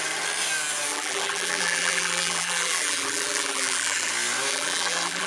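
Homemade sander driven by a blender's electric motor, running with a glass mirror's edge held against it. The motor's hum sags in pitch about three and a half seconds in and then picks up again, under a steady hiss of grinding.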